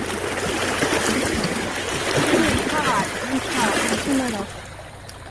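Mountain creek water running steadily, with short stretches of voices partway through.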